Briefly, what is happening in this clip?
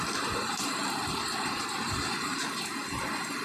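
Heavy squall rain pouring down in strong wind, a steady hiss with a few faint low thumps.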